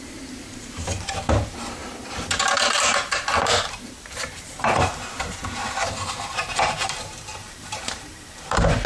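A wooden bocce-set box being handled and shut over its balls. Sharp wooden knocks and short clattering rattles, busiest about two and a half seconds in, then single knocks spaced a couple of seconds apart.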